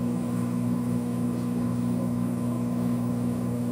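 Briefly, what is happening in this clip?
Steady low electrical hum with a cluster of fainter steady tones above it, unchanging throughout, with a few faint ticks scattered through it.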